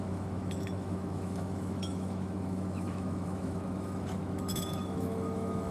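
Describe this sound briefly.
Steady low drone of running engines and machinery, with a few light metallic clinks and knocks scattered through it.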